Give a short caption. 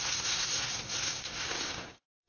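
Thin printed paper being handled, torn and crumpled by hand, in stop-start bursts of crinkling with brief silent gaps.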